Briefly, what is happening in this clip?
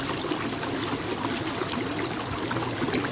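Steady water trickling and splashing around a kayak as it is paddled, with water running off the paddle blades.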